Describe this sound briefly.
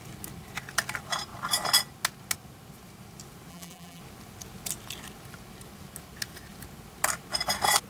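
Eggs being cracked into a frying pan of hot oil over a wood fire: scattered sharp taps of shell.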